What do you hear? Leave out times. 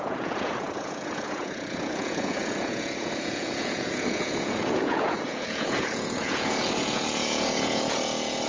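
Small gasoline engine of a motorized bicycle running while riding.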